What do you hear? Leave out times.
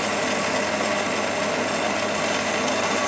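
Benchtop drill press running with a 5 mm twist bit drilling through a flat metal bar: a steady motor hum mixed with metal-cutting noise.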